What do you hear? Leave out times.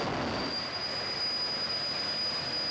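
Jet dragster's turbojet engine idling: a steady high whine over a loud rush of exhaust.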